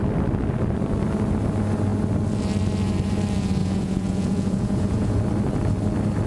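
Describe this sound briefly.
Steady low motor drone with a constant hum and wavering overtones, like an engine running, mixed with wind on the microphone.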